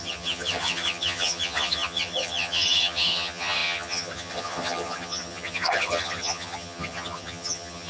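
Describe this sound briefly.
Pond water splashing and trickling, with several louder splashes, as of koi churning at the surface.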